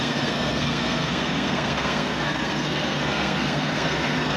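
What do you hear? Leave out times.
Cabin sound of a 2008 MAN Lion's Classic city bus under way: its Voith DIWA 864.3 automatic gearbox makes a noisy whine of several tones that rise and fall with road speed, over the low hum of its MAN E2876 CNG engine.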